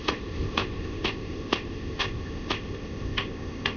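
Repeated light clicks, about two a second, from a VR motion controller's button as the avatar-scale up arrow is pressed again and again, each press raising the scale a step.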